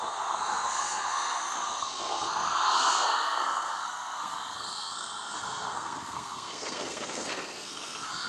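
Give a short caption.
Jet noise from a MiG-29M2 fighter's twin engines in display flight.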